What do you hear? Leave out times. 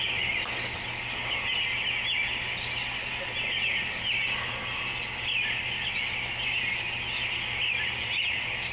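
A morning chorus of many birds singing at once: a continuous dense stream of short, overlapping high chirps.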